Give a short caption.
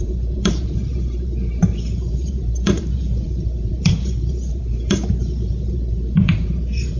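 A 15/16" Greaves near-wedge straight razor with a taped spine being honed on a wet Shapton Pro waterstone to set the bevel and grind out chips.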